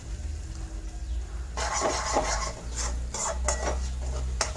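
A metal spoon scrapes and clinks against a steel mixer jar and pan as ground masala paste goes into hot oil. About two seconds in, a sizzle starts and carries on under repeated scrapes and clicks.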